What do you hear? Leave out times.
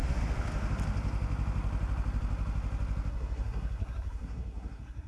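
Kawasaki Ninja 300 parallel-twin engine running.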